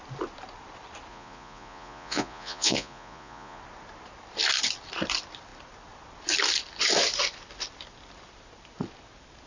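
Footsteps crunching through forest-floor litter and undergrowth: irregular steps, some in quick pairs, with gaps of a second or two between them.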